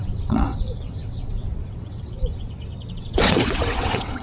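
A bowfishing bow shot about three seconds in: a sudden sharp release of string and arrow with the arrow hitting the shallow pond water, dying away over about a second.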